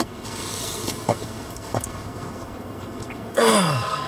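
A few short clicks and gulps as a man sips soda through a straw. About three and a half seconds in comes a loud, drawn-out vocal 'ahh' that falls in pitch.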